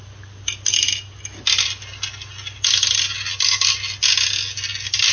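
A glass marble running down a plastic marble-run tower, clicking and rattling in about six separate bursts as it drops through the spiral funnels and tracks.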